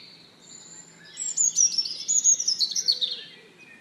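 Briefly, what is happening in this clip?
Songbirds singing.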